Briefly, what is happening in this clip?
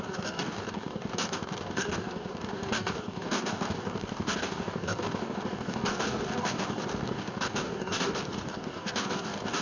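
Small engine of the rail vehicle WCRG 1945 running steadily as it travels along the track. The sound is loud and unbroken throughout, with no change in pace.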